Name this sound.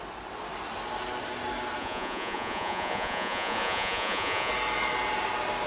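traffic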